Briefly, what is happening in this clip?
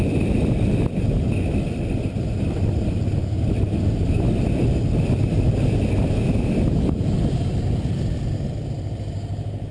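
Kawasaki motorcycle under way, its engine running under a dense rumble of wind on a helmet-mounted camera.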